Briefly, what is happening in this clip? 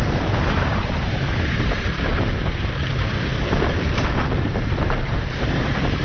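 Off-road motorbike being ridden along a rough dirt track: wind buffeting the microphone over the engine's running, with many small knocks from the bumpy ground.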